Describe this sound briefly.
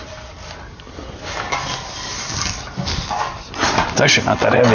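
Cordless ratchet running in several short bursts on exhaust fasteners under a car.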